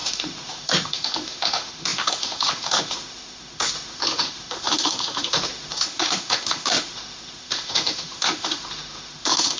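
Computer keyboard typing: quick, irregular runs of keystroke clicks broken by a few brief pauses.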